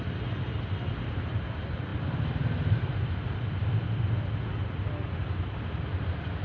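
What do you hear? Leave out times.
Busy street traffic heard from a slow-moving vehicle.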